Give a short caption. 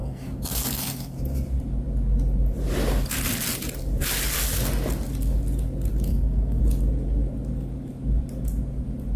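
Wide flat brush stirring gesso thinned with water in a ceramic bowl.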